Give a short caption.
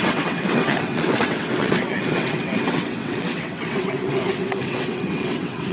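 Freight train's tank cars and covered hopper cars rolling past, steel wheels clicking over the rail joints in an irregular clickety-clack over a steady rolling rumble.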